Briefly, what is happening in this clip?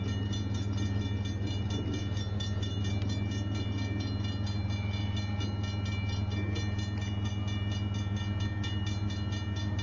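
Railroad grade-crossing warning bell ringing steadily with an even, rapid strike, over a steady low engine hum.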